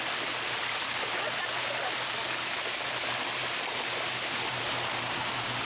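Water running steadily down a water slide, an even rushing splash with no breaks, over a faint steady low hum.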